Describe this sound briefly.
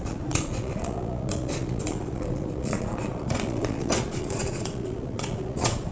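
Scissors snipping through a folded sheet of coloured paper in faint, short, irregular cuts.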